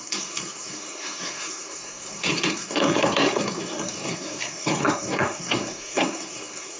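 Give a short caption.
Irregular metal clicks, taps and knocks of a hand tool and cable lugs at lithium battery terminals, with rustling of the thick battery cables.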